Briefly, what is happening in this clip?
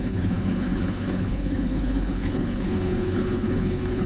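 John Deere 1025R compact tractor's three-cylinder diesel engine running steadily at working speed while powering the 260 backhoe.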